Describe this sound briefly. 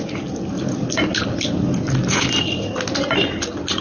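A person chewing and biting on a chicken leg close to the microphone, with wet mouth noises and scattered sharp clicks.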